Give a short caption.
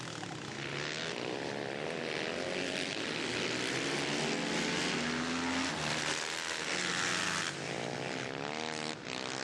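Supermoto racing motorcycles on track, several engines overlapping, their pitch repeatedly rising and falling as the bikes rev up and drop back through the corners.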